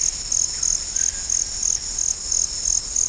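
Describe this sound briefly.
Rainforest insect chorus: a steady, evenly pulsing high trill throughout, joined now and then by short whistled calls that rise and fall in pitch, sometimes two or three in quick succession.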